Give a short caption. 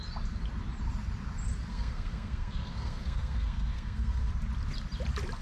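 Riverbank ambience: a steady hiss of flowing river water over a low rumble, with a few faint bird chirps.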